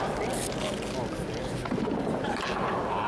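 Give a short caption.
Slowpitch softball bat hitting pitched balls.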